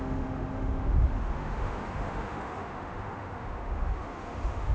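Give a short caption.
A motor vehicle's engine passing close along a street: the sound builds.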